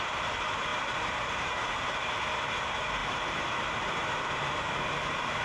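Waterfall and stream cascading over rock: a steady rushing noise that holds at one level.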